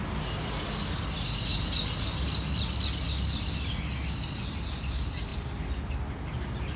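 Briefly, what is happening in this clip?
Birds chirping in bursts over a steady low rumble.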